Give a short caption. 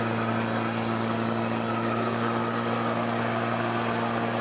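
Portable fire pump's small petrol engine running at high revs while it pumps water through the attack hoses.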